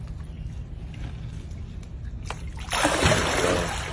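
Alligator lunging sideways at food in shallow water: a sudden loud splash and churning of water about two and a half seconds in, lasting a second or so.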